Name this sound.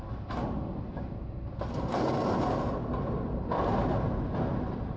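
metal roofing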